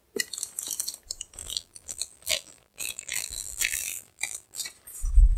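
Plastic wrapping and paper crinkling and rustling in quick, irregular bursts as items are lifted out of a cardboard box, with a dull thump about four and a half seconds in.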